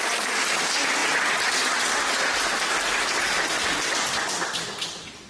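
Audience applauding, dying away in the last second with a few scattered final claps.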